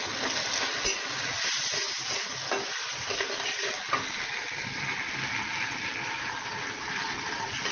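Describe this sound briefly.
Chickpeas frying in oil in a karahi, a steady sizzle.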